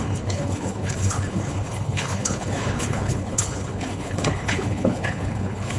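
Irregular light clinks and knocks, with a sharper knock at the very start, over a steady low hum: actors handling the cross as they take the body down from it.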